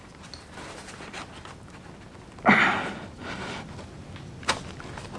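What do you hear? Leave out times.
PVC foil liner rustling and crinkling as hands press and fold it around a plastic pipe end.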